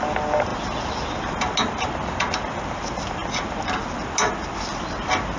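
A handful of sharp, separate clicks and taps from hands working metal parts on a bare Honda XL250S motorcycle frame, the loudest about four and a half seconds in.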